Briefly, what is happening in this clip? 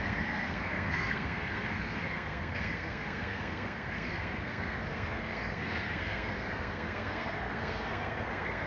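A dense, continuous chorus of many water birds calling in a wetland: a steady din of harsh, overlapping calls.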